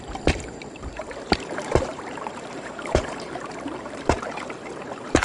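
A series of sharp knocks, about one a second and evenly spaced, over a steady wash of background noise.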